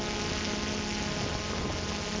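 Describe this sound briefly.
Multirotor drone's motors and propellers whirring steadily, heard through the camera riding on it: a low hum with higher tones that shift slightly in pitch as the drone flies.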